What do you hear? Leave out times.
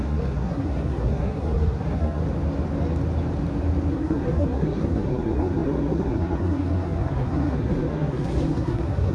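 Steady low rumble of outdoor background noise and wind on a phone microphone.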